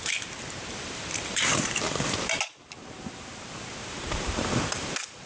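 Eggs being cracked for a dish: a handful of sharp taps and clicks of shell against a bowl, the loudest about one and a half seconds in.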